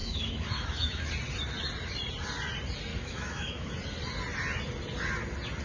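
Crows cawing again and again, over a steady hiss and low rumble.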